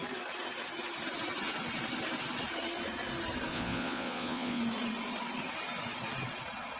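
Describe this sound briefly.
Table saw running.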